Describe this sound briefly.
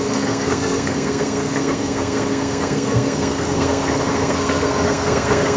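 A 160 mm milling head on a large CNC mill cutting metal, running steadily with several steady tones over the cutting noise.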